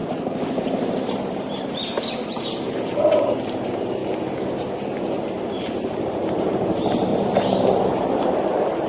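Steady outdoor background noise with short bird chirps about two seconds in and again at about seven and a half seconds; the background grows louder near the end.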